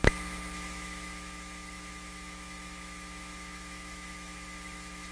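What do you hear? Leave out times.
Eurorack modular system's output carrying a steady mains hum, with buzzing overtones and a thin high whine on top: power-supply noise from the switching adapter feeding the powered bus board.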